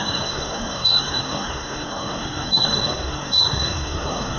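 Brother PE460 embroidery machine's touchscreen beeping four times, a short high beep for each tap on its on-screen rotate keys, spread irregularly over the few seconds.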